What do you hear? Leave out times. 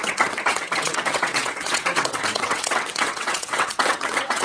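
A small audience applauding, dense steady clapping from many hands.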